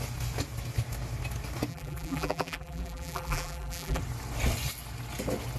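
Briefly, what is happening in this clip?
Sauce bubbling and sizzling in a stainless steel pan as fried vegetable manchurian balls are dropped in and stirred with a metal spoon, over a steady low hum. The spoon clicks against the pan many times.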